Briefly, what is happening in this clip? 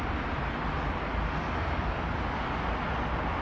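Steady road-traffic noise from a busy multi-lane interchange: a low rumble of many engines and tyres.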